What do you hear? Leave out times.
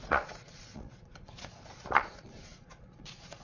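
Pages of a hardcover picture book being turned and handled on a wooden table: paper rustling and flapping.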